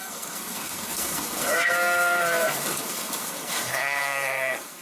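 Sheep bleating in a penned flock: two loud calls, each about a second long and about two seconds apart, with fainter bleats from the flock in between.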